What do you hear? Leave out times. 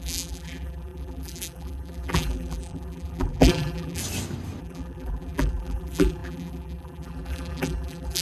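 Irregular thuds of aikido practitioners taking falls and stepping on tatami mats.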